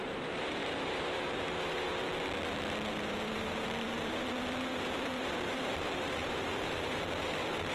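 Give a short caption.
Grand Prix hydroplane racing engine at full throttle, heard from the cockpit during a speed-record run.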